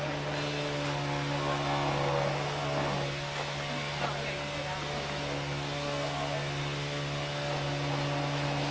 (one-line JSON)
{"title": "Athens, Acropolis - sand leveling", "date": "2015-11-06 11:52:00", "description": "workers doing some work inside of Erechtheion - putting a patch of sand on the building floor and leveling it with a machine. (sony d50)", "latitude": "37.97", "longitude": "23.73", "altitude": "129", "timezone": "Europe/Athens"}